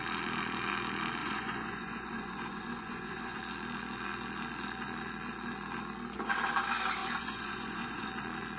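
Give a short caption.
Lightsaber sound font played by a Proffieboard through the saber's 28 mm bass speaker: a steady electric hum.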